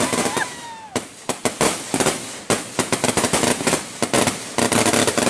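A string of firecrackers going off in rapid, irregular bangs from about a second in until about four and a half seconds in.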